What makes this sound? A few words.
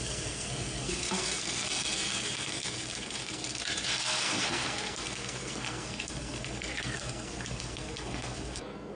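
frying pan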